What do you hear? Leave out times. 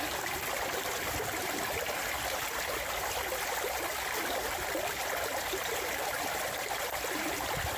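Shallow spring meltwater stream flowing over stones with a steady rush and trickle.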